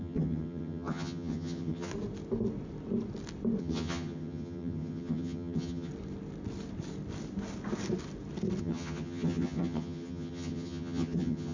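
Plastic cling film crinkling and rustling in irregular bursts as it is wrapped around a log of dough and the wrapped log is rolled on a silicone mat, with a few soft knocks of the log against the mat.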